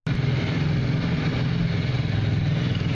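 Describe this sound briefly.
Classic motorcycle engines running, revving and pulling away one after another, with voices in the background.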